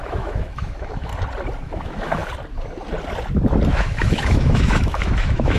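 Wind buffeting the microphone, growing stronger about halfway in, with small scattered crackles over it.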